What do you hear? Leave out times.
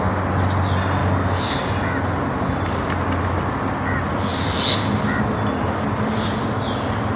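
Short, high bird calls scattered through a steady outdoor hiss and low hum.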